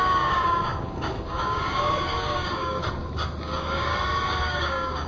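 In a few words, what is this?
model train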